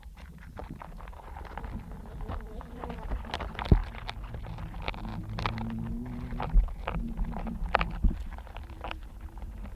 Forest Garden, UK - apple orchard
wasps and flies on the fallen apples
Suffolk, England, United Kingdom, July 2022